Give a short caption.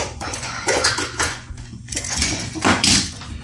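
Die-cast toy cars and a toy helicopter clicking and clattering against each other and the sides of a plastic bin as they are picked up and handled, in scattered irregular knocks with a few sharper ones standing out.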